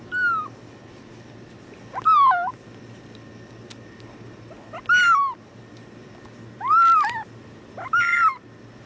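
Tuxedo kitten meowing while being held: about six short, high-pitched, squawky cries, one every second or two, each rising and falling in pitch. The kitten is protesting at being picked up.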